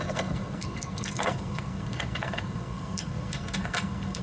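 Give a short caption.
Irregular small clicks, taps and scrapes of fingers and a small metal tool working the wire connections of an antique violet ray, freeing its old paper-and-foil condenser.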